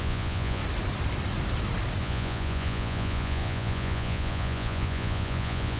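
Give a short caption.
Large waterfall plunging over a cliff into a river: a loud, steady roar of falling water, heaviest in the deep low end.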